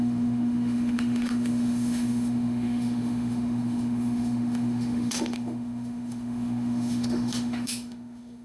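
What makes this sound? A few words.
pistol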